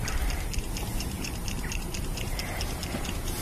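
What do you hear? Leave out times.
Aerosol can of Würth engine cleaner being shaken.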